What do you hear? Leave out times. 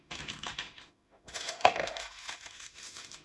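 Small plastic Ziploc bag of round resin diamond-painting drills being handled and opened, the plastic crinkling in short irregular bursts with brief pauses.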